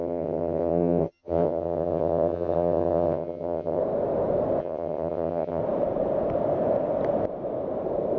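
Steady rush of falling and running water from the waterfall and its stream. It cuts out completely for a moment about a second in.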